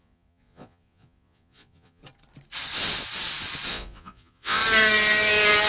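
Jigsaw running in two short bursts: a rough, noisy one about two and a half seconds in, then a longer one with a steady motor whine as the blade saws through a sheet of soft foam.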